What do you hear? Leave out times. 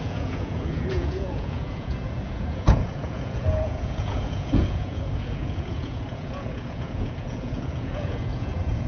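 SUV engine running steadily at a low idle among parked vehicles.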